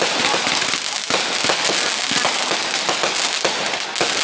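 Aerial consumer fireworks going off: many sharp pops and bangs at irregular intervals, several a second, over a continuous crackling hiss.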